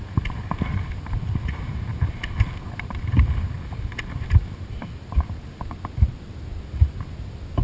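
Low rumble of wind and handling on a body-worn action camera's microphone as a ski tourer moves over snow, broken by irregular thumps and clicks from the skier's strides.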